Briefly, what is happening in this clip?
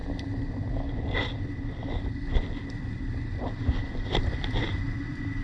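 Underwater sound picked up by a diver's action camera: a dense, muffled low rumble of water against the camera, with scattered clicks and knocks as the diver handles the rocks.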